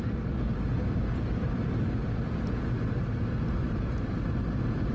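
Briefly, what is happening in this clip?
Steady low rumble of a Boeing 717's cabin noise while the airliner rolls along the runway: its Rolls-Royce BR715 engines and the wheels on the runway, heard from inside the cabin.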